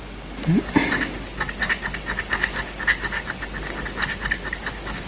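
A copper coin scratching the coating off a bingo scratch card in a rapid run of short strokes, starting about half a second in and stopping near the end.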